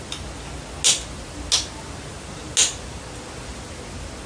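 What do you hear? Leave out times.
Sharp plastic clicks from a GoPro Hero 8 Black action camera being handled while the battery and memory card are fitted: a couple of faint ticks.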